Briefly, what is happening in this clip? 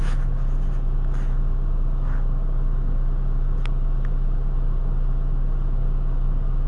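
Heuliez GX 127 city bus's diesel engine idling at a stop, a steady low hum.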